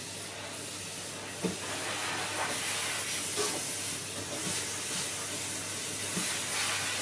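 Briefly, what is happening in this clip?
Numatic Henry canister vacuum cleaner running, its hiss of suction through the hose and wand growing stronger and weaker as the wand is worked over the carpet, over a steady motor hum.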